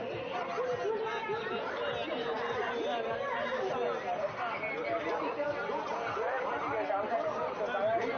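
Crowd chatter: many people talking at once in a busy throng, steady throughout.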